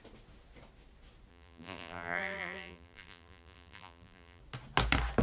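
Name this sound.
knocks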